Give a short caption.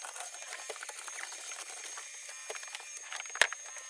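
Canister vacuum running with a steady high motor whine while bits of soot and debris click and rattle through the hose.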